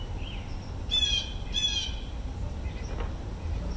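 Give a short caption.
Small birds calling.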